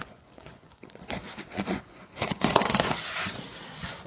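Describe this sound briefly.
Packing tape being peeled and torn off a cardboard box, with scraping, taps and crinkling as the box is handled. There are several longer rips.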